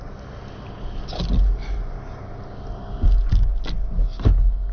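Wind buffeting the microphone in gusts, with a few sharp knocks and clicks of gear being handled, the loudest near the end.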